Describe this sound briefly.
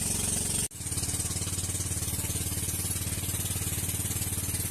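Motorized outrigger boat's engine running steadily at cruising speed, a loud, even drone.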